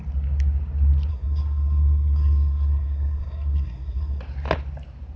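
Someone chewing a crunchy tostada close to the microphone, with scattered small crunches and one sharper click about four and a half seconds in. A low rumble underneath swells and then fades.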